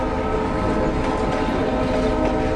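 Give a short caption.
Narrow-gauge steam locomotive working across a timber trestle, hissing steam from its cylinder drain cocks, with occasional clanks.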